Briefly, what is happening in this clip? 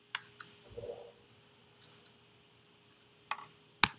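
A paintbrush rinsed in a water cup: a few sharp clicks and taps of the brush against the cup.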